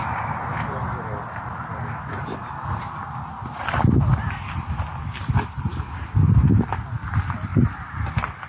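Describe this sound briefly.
Footsteps on a grassy gravel path.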